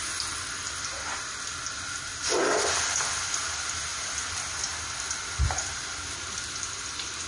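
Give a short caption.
Nettle batter fritters (mücver) frying in a pot of hot oil, a steady sizzle throughout. There are a few louder surges of sizzling and some sharp knocks.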